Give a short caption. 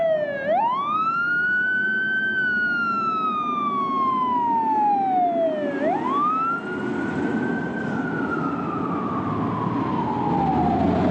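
Fire engine siren on a slow wail.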